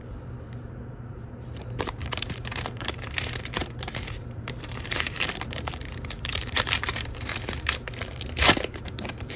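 Plastic trading-card pack wrapper being torn open and crinkled by hand, starting about one and a half seconds in, with a sharp loud crackle near the end.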